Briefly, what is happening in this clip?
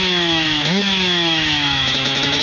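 2022 Husqvarna TC125's 125cc two-stroke engine revving hard. First come short throttle bursts.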